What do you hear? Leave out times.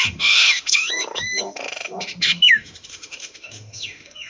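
Common mynas calling at close range: a varied, irregular run of quick sharp chattering notes and whistles in bursts, with lower, harsher notes mixed in.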